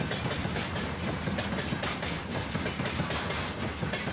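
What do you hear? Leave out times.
Freight train of tank cars and open wagons rolling past behind an electric locomotive.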